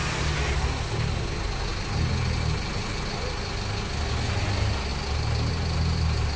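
City bus diesel engine running at low speed in slow traffic, heard from inside the cabin near the front. It is a steady low hum with cabin noise, the engine note rising and falling slightly as the bus creeps forward.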